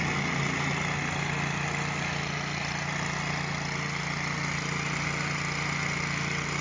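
Gas pressure washer running steadily while its wand sprays foam, a constant engine hum with an even spray hiss over it.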